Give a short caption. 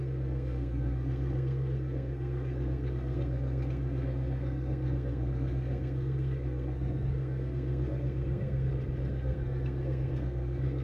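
Ford Mustang GT V8 idling through an SLP Loudmouth 1 cat-back exhaust.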